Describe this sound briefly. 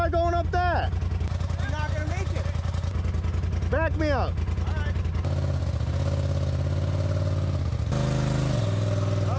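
Turbocharged Polaris RZR side-by-side engine working at low revs as it crawls over a rock ledge, the revs changing a few times. Short voice calls come and go over it.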